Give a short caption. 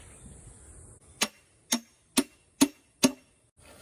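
Saw rasping back and forth through a thick green bamboo cane.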